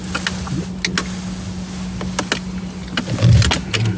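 Scattered sharp clicks and taps of things being handled inside a car cabin, one much louder about a second in, with a short low muffled bumping near the end, over a steady low hum.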